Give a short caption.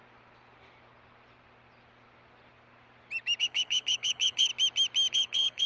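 Juvenile osprey calling.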